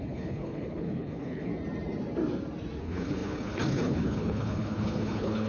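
Power-operated bi-parting vertical hoistway doors of a freight elevator opening, with a steady mechanical rumble. There is a knock nearly two and a half seconds in and a loud clunk about three and a half seconds in.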